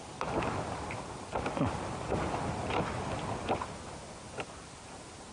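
A series of about six sharp clicks and knocks spread over four seconds, the handling noise of taking land snails out to set them down.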